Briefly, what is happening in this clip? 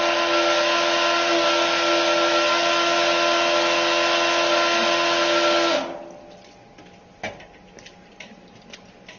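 Small 12-volt electric water pump running, with several steady whining tones over the hiss of water spraying from a cone spray nozzle.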